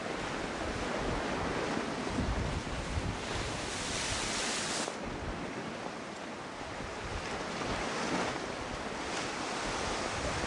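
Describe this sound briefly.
Sea surf breaking and washing over the rocks, a continuous rushing wash that swells and falls with each wave.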